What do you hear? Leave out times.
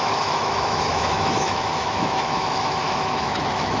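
Alsthom diesel-electric locomotive's engine running steadily as it hauls a train past.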